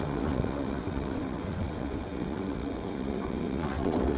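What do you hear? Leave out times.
Pickup truck on the move.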